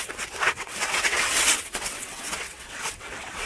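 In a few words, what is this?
rustling bag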